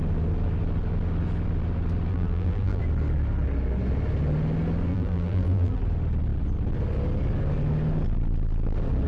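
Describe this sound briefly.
Zetor 7011 tractor's four-cylinder diesel engine running as the tractor drives along a road, heard from inside the cab.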